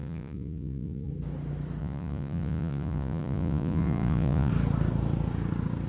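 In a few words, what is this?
vehicle engine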